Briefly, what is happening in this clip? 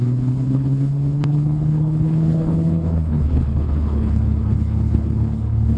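Car engine heard from inside the cabin, accelerating hard.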